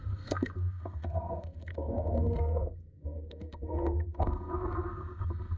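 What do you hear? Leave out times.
Loud low rumbling and knocking of a handheld camera being moved about close to the microphone, with scattered sharp clicks and scrapes.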